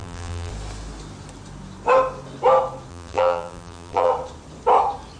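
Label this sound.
dog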